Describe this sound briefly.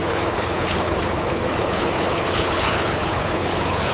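Water taxi under way: its engine hums steadily beneath the rush of water along the hull, with wind buffeting the microphone.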